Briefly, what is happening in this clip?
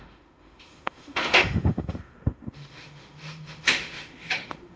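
Kitchen clatter: a knife clicking against a plate as an onion is cut, among scattered clinks and knocks of dishes.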